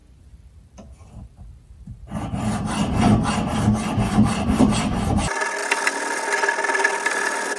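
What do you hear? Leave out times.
A stainless-steel pocket-knife blade drawn back and forth across a whetstone in sharpening strokes, a steady rasping scrape.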